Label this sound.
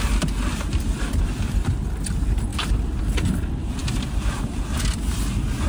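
car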